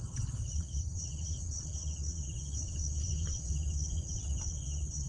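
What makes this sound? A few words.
insects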